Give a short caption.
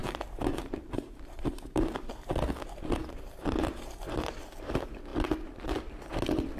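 Chewing a mouthful of hard crushed ice into the microphone: a rapid, continuous run of crunches.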